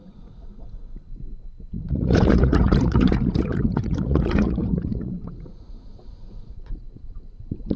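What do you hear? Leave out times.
Scuba diver's regulator exhaust heard underwater from right beside the diver's head.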